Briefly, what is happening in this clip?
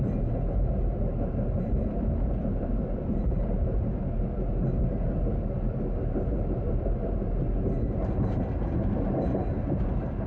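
Tram running along city street track, heard from inside at the front: a steady rumble of wheels on rails and running gear.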